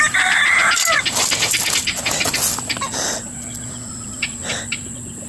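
Chickens clucking in the first second or so, followed by a couple of seconds of close clicks and knocks, then quieter to the end.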